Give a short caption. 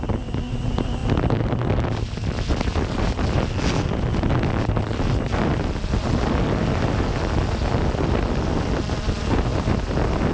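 Walkera Tali H500 hexacopter's motors and propellers running steadily in flight, heard through its onboard camera, with a low hum under heavy wind buffeting on the microphone.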